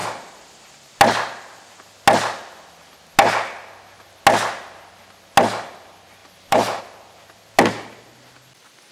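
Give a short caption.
Wooden mallet striking oak timber, driving the sill joints and their wedges home.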